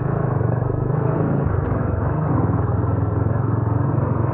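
Motorcycle engine running steadily while riding, heard from on the bike with wind and road noise.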